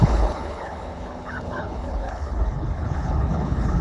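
Wind rumbling on the microphone, with small waves washing up on a sandy beach.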